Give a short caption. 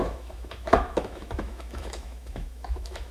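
Foil trading-card packs being torn open by hand: repeated short, sharp rips and crinkling of the wrappers, with rustling handling between the clusters of tears.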